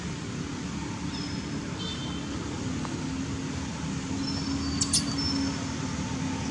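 Steady low outdoor rumble, with a brief high-pitched chirp about four and a half seconds in.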